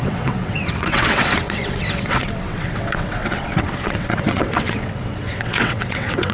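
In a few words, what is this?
cardboard box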